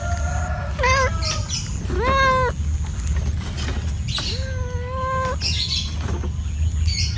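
White-and-ginger cat meowing up at the camera: four meows, the first faint and the last the longest.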